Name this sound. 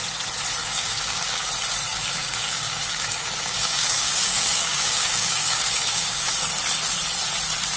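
frying meat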